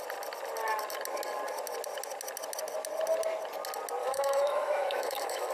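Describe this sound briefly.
Hand tap turned in a T-handle tap wrench, cutting threads into a metal tie rod: a string of irregular sharp clicks and ticks as the tap works.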